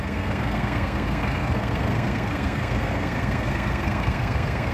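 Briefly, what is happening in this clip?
Street traffic with buses and cars passing close by, their engines and tyres giving a steady rumble.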